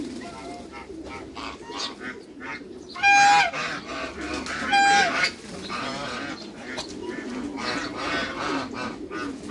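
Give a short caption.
A flock of pigeons cooing steadily in the background.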